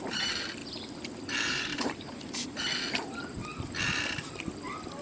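Several puppies lapping and slurping liquid from a shallow steel pan, in repeated short wet slurps.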